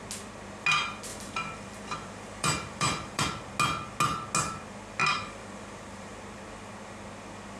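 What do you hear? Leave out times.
Hand hammer striking a hot steel bar over the anvil horn, each blow with a short metallic ring, curling the bar's end into a scroll.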